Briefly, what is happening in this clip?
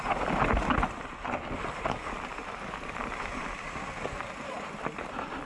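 Mountain bike riding down a rocky dirt singletrack: tyres rolling over loose dirt and stones.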